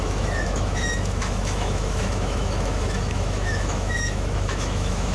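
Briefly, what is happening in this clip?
Punni Grain Cruiser combine harvester with a mustard-cutter header working at close range: a steady engine drone under the rattle of the header and threshing machinery, with short high squeaks now and then.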